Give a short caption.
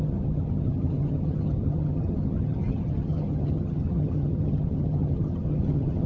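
Airbus A320 jet engines at takeoff power, heard from inside the cabin over the wing: a loud, steady low rumble as the airliner runs down the runway and lifts off.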